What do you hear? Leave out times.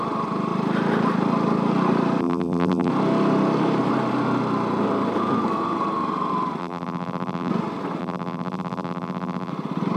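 KTM RC 200's single-cylinder engine running as the motorcycle is ridden at low speed.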